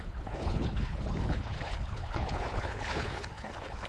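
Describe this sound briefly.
Wind buffeting the microphone over choppy water lapping and splashing against shoreline rocks.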